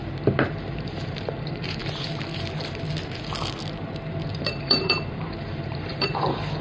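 A few light clinks of ceramic tableware: one sharp clink about half a second in, and a ringing double clink about five seconds in.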